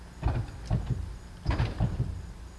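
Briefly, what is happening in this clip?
Handling noises at an organ console as the organist gets ready to play.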